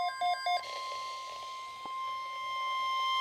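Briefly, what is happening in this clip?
NOAA Weather Radio receivers going off with an emergency alert for a Winter Storm Watch.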